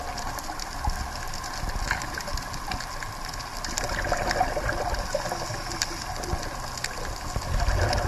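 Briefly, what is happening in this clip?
Underwater reef ambience.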